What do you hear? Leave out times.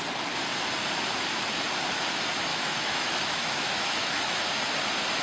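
Steady rushing of flowing water from streams and small cascades.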